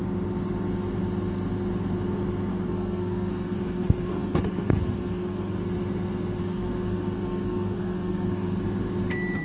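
Microwave oven running with a steady hum. Near the end the hum cuts off and a high beep sounds as the one-minute cooking cycle finishes.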